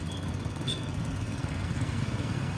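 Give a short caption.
Motor scooters and small motorcycles riding past at low speed, engines running steadily.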